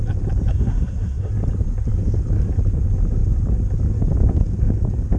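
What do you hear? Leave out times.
Wind buffeting the microphone on an open boat: a steady low rumble.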